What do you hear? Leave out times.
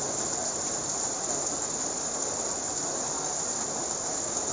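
Steady light rain falling on a wet road and the roofs around it, an even hiss that holds with no thunder.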